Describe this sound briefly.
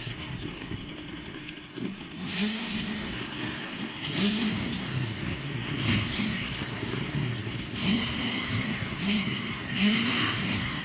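Motocross dirt bikes running on a dirt track.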